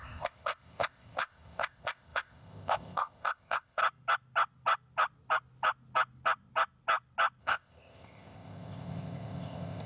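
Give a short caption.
Wild turkey calling.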